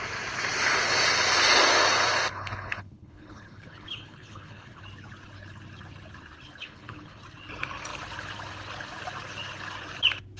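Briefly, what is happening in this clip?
BeGrit N10 sound machine's speaker playing its built-in background noise sounds, a steady noise that switches to a different sound several times, with a brief dropout at some of the changes.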